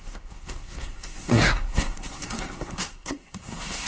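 Cardboard hobby boxes of Upper Deck SP Game Used hockey cards being lifted out of a cardboard shipping case and stacked on a table, with cardboard rubbing and scraping and scattered knocks. One solid thud comes about one and a half seconds in.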